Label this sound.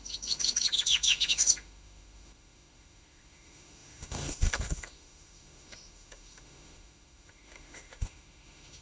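songbird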